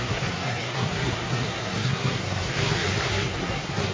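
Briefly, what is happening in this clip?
Engine of a tracked self-propelled gun running steadily at idle with a low rumble, after being brought back to life with fresh oil and new batteries.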